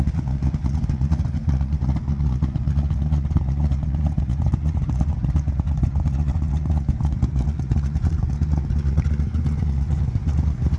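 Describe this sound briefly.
Ford high-performance 289 V8 in a 1964 Fairlane 500 idling steadily, a low, even engine note with a fast pulse, from a car whose exhaust has a leak.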